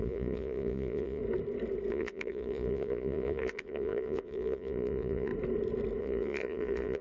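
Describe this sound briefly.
Wind buffeting and road rumble on the microphone of an action camera riding on a road bike: a loud, steady, fluttering rumble, with a few faint knocks from the road.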